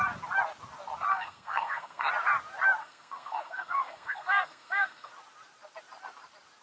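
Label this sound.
goose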